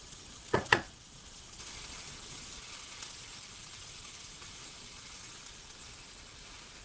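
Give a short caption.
Steady high hiss like fizzing.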